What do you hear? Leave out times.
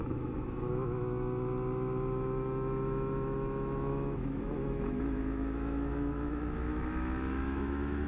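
Sport motorcycle engine running loud at road speed, its pitch climbing and falling with throttle and gear changes several times, over a steady rush of wind.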